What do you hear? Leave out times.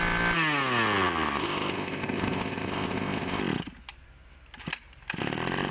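Small two-stroke engine of a garden power tool: a few short sputters first.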